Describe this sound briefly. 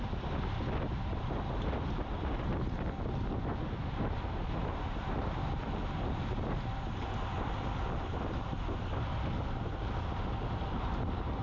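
Steady, loud wind rush on the microphone of a camera riding along with a road-bike race pack, with road and tyre noise beneath it.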